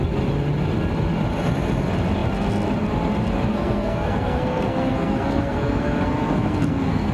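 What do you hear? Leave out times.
Car engine and tyre noise heard from inside the cabin while driving, steady throughout.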